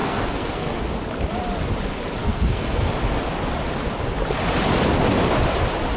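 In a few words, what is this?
ocean waves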